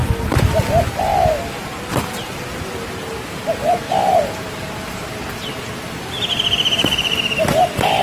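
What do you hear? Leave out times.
Spotted doves fighting. Sharp wing slaps come now and then.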